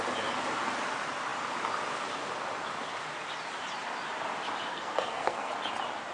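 Steady outdoor street ambience: a constant hum of traffic, with a few faint bird chirps through the second half.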